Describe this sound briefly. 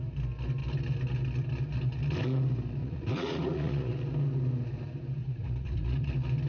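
Car engine idling steadily, blipped into four short revs.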